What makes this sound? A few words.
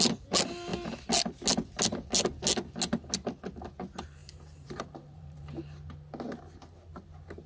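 ratchet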